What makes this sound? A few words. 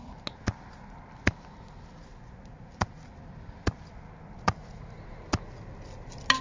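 campfire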